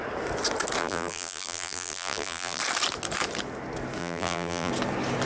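Foil wrapper of a baseball card pack crinkling as it is torn open: a run of crackly rustles lasting about three seconds, then quieter handling.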